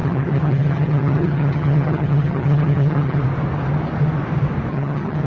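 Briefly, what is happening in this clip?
Muddy floodwater torrent rushing past, a loud, steady rush of churning water with a strong low rumble underneath.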